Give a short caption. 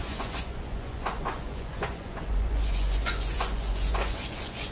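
Bristle paintbrush scrubbing acrylic paint onto a canvas in short, scratchy strokes that come in bunches with pauses between.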